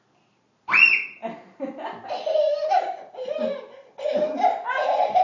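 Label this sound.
child laughter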